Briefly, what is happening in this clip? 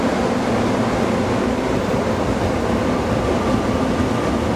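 Seoul subway trains running through a station, with a steady rumble of wheels and traction motors on the rails.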